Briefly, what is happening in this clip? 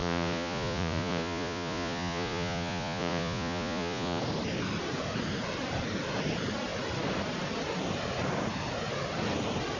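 Waterfall rushing.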